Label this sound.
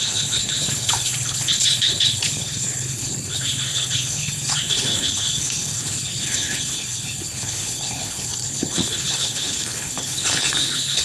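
cow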